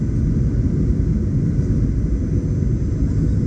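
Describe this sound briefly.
Cabin noise inside a Boeing 737-800 on approach to land: the CFM56-7B turbofan engines and rushing air make a steady, loud low rumble, with a faint steady hum above it.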